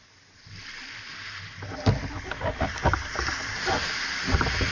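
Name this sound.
waves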